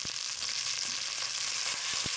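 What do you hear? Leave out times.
Ground turkey sizzling in a very hot cast-iron pot with a little grapeseed oil.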